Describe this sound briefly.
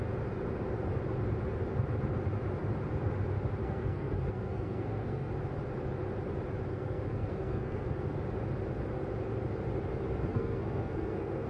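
Motor scooter engine running steadily while riding in slow traffic, mixed with road and surrounding traffic noise.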